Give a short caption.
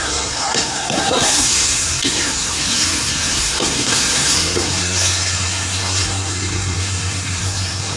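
Beef sizzling in oil and sauce in a steel wok.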